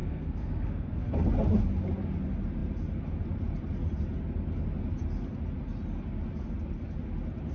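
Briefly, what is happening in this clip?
Steady low road rumble of tyres and engine heard from inside a moving car.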